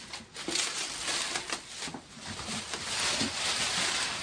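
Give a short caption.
Clear plastic wrap crinkling and rustling as it is pulled off a heat press by hand.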